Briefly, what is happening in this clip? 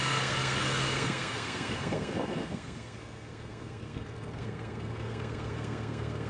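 Land Rover Defender 110's engine pulling at low revs as it crawls over a muddy track.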